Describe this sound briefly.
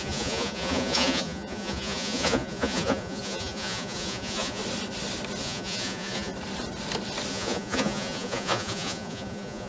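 Cloth wiping the plastic casing of a printer: soft, continual rubbing with a few sharp taps.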